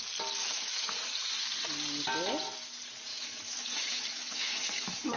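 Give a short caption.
Whole fish deep-frying in a wok of hot oil, sizzling steadily. A spatula turns the fish and scrapes against the wok a few times, making short pitched scraping sounds.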